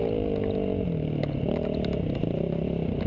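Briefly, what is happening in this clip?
Dirt bike engine running hard under load, its pitch rising and falling as the throttle is worked over rough ground.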